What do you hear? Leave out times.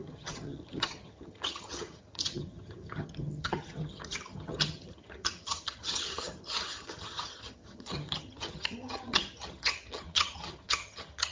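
A person chewing a mouthful of food close to the microphone, mukbang-style: quiet, with many small irregular clicks and smacks of the mouth.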